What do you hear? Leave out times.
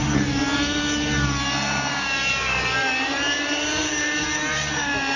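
Radio-controlled TZ50-V2 helicopter with torque-tube tail drive in flight, its whine rising and falling in pitch over and over as it manoeuvres.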